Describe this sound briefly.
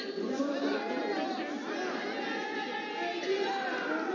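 Several voices talking at once in a large hall, indistinct and echoing.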